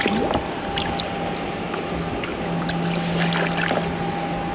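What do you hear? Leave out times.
Light clicks and taps of fishing tackle being handled over a faint steady hum.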